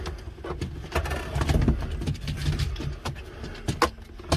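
Plastic dash trim bezel of a Daihatsu Hijet mini truck being pushed and worked into the dashboard opening: irregular clicks, knocks and rubbing of plastic on plastic.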